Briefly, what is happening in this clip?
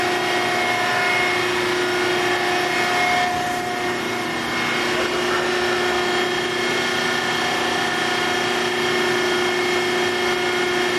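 Hydraulic pump and 12 hp motor of a 1999 Adira CNC hydraulic press brake running, a steady hum with a whine.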